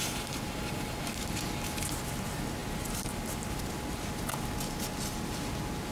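A few faint clicks and rustles of small metal alligator clips and paper being handled, with two sharper clicks a little past the middle, over a steady background hiss.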